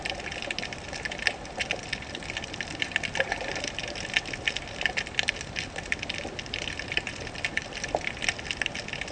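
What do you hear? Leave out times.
Underwater ambience picked up by a GoPro in its waterproof housing: a dense, continuous crackle of small irregular clicks, with louder sharp clicks scattered throughout.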